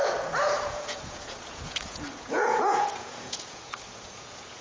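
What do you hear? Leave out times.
Puppies barking in play: two short bouts of high barks.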